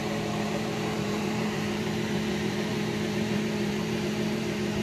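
Cison L4-175 inline four-cylinder four-stroke model engine, converted to glow ignition and running on nitro RC fuel, running steadily with an even, unchanging note.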